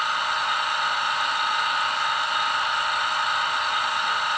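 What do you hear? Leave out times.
Class 35 Hymek diesel locomotive engine idling, played by a model's DCC sound decoder through a small 26x14x7 bass-enhanced speaker: a steady, even drone that keeps the same pitch and has no deep bass.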